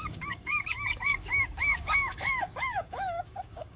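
Puppy yelping in a rapid series of high calls, about four a second. About three seconds in they turn shorter and lower.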